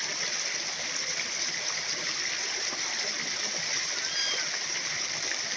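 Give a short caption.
A steady, even rushing noise, like running water, with a few faint short high chirps over it.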